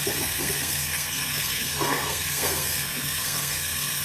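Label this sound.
water tap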